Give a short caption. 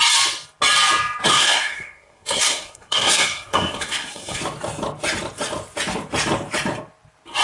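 A metal spatula scraping and knocking against an aluminium wok as thick curry paste is stirred, with a ringing metallic tone.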